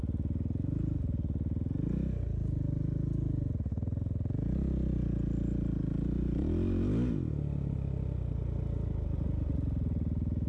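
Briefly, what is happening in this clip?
Honda CRF450L single-cylinder four-stroke dirt bike engine running under way at steady revs.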